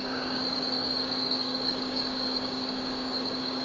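Steady mechanical hum and hiss with a constant high-pitched whine over a low hum, unchanging throughout.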